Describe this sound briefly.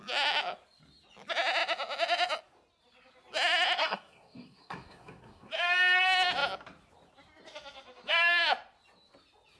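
Farm animal calls: a run of short bleating calls, one with a strong wavering tremble.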